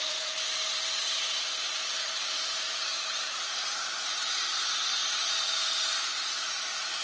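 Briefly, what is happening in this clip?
Hitachi G10SH4 100 mm angle grinder switched on and run unloaded: its whine climbs as it spins up, holds steady.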